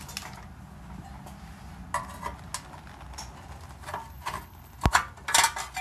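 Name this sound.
metal cover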